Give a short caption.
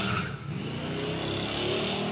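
Engine of an old carbureted coupe accelerating hard past.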